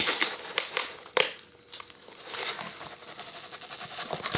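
Paper and cardboard packaging crinkling and rustling as a paper mailer and a small cardboard box are handled and opened by hand, with a sharp click about one and a half seconds in.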